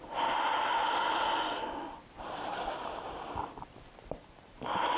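A woman breathing deeply and audibly while holding a yoga pose: three long, slow breaths, each lasting a second or more. There is a short click a little over four seconds in.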